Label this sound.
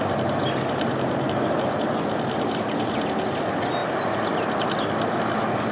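outdoor ambience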